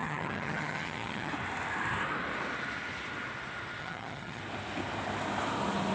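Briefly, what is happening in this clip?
Steady highway traffic noise with a coach bus approaching on the toll road.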